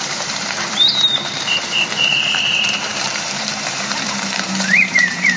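Jungle nature soundscape: a steady hiss of rain and running water, with bird calls over it. One is a whistled call about a second in that holds a high steady note for over a second, and another is a short warbling call near the end.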